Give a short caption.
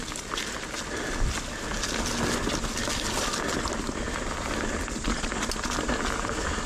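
Ibis Ripley AF mountain bike ridden over rooty dirt singletrack: continuous tyre and drivetrain noise.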